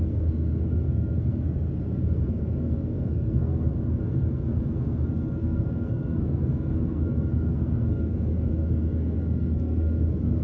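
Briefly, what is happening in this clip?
Steady cabin drone of a Boeing 737's turbofan engines during the climb after takeoff, heard from inside the cabin: a deep, even rumble with a faint steady whine over it.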